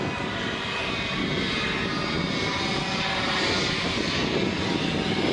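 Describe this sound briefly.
A small propeller engine droning overhead.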